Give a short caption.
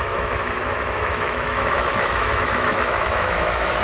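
Parajet Zenith paramotor's engine and propeller running as it comes in to land, steadily growing louder as it approaches, with wind rumbling on the microphone.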